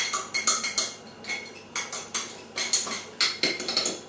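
Metal spoon stirring water and glitter in a glass jar, clinking against the glass in quick, uneven taps, about three a second.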